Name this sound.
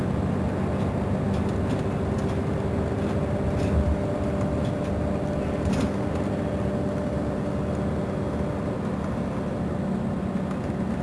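bus engine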